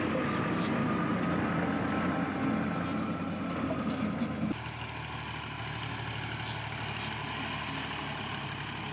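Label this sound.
tractor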